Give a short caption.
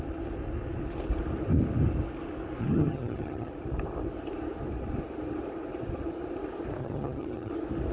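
Wind buffeting the microphone of a bicycle-mounted phone as the bike rolls along a paved road, with a steady hum underneath.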